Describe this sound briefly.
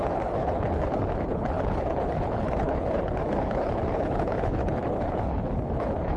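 Honda CBF1000 motorcycle cruising at a steady speed: an even, muffled rush of wind and engine noise with no change in pace.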